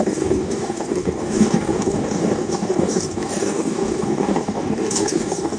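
Water at a slow boil bubbling steadily in a large pot around a plastic pail of honey, with the thick, partly crystallized honey being stirred.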